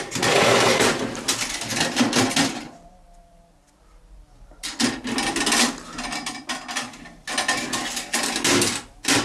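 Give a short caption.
Light titanium stove parts being handled: a door latch and folding legs worked by hand, giving intermittent metallic clicks and clattering in short bouts.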